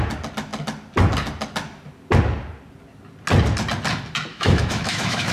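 Drumsticks striking snare drums in short flurries of rapid strokes, with a single hit about two seconds in and a brief lull after it, then a denser run of strokes from many players starting about three and a half seconds in.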